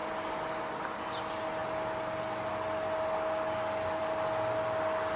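A steady background hum at one constant pitch, with a faint high trill of crickets chirping behind it.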